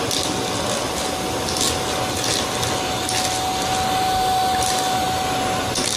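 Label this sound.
vacuum cleaner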